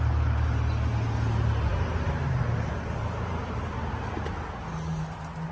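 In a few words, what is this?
motor vehicle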